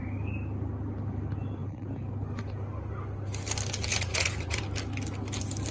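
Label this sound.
baking paper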